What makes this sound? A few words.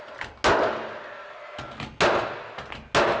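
nail gun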